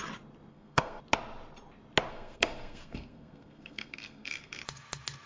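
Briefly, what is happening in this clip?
Cleaver chopping through a filleted striped bass frame on a wooden cutting board, cutting it into pieces.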